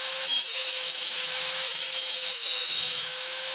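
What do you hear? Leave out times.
Electric grinder sharpening a steel garden tool: the motor hums steadily while the abrasive grinds against the metal with a dense rasping hiss.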